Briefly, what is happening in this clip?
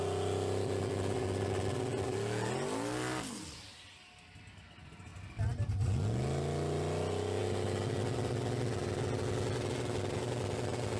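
Chevrolet Silverado drag truck doing burnouts: its engine revs up and is held at high revs while the rear tyres spin.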